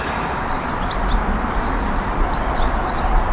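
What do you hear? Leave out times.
Outdoor ambience: small birds chirping and singing in the background throughout, over a steady low rumble.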